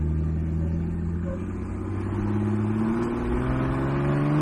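Jeep Wrangler TJ's engine accelerating in gear, its pitch climbing steadily as the revs build, heard from inside the cabin. The 32RH automatic is held in the gear by a manual valve body and waits to be shifted by hand.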